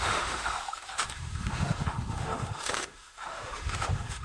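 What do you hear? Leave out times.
Choppy sea water sloshing against a small fishing boat's hull, rising and falling, with a few sharp knocks.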